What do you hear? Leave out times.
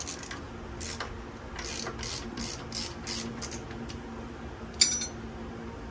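Hand ratchet clicking in short, uneven runs as a bolt on a Harley-Davidson's shift linkage is turned.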